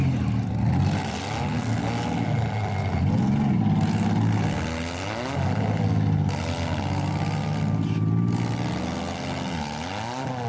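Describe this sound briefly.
Several demolition-derby compact car engines revving up and down over and over, their pitches overlapping, as the cars push against each other.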